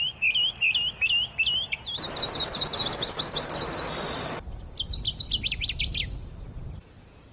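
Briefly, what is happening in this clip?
Birds singing and calling in a string of short clips, one after another: a fast trill.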